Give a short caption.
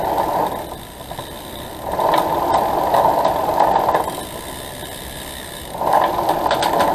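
A 1x road bike drivetrain turned by hand on a stand.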